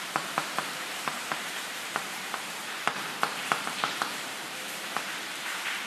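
Chalk writing on a chalkboard: a quick, uneven run of light taps and short scratches as letters are written, over a steady background hiss.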